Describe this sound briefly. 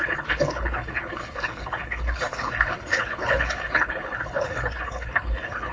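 Thick ground-beef tomato sauce simmering in a skillet while a spoon stirs it.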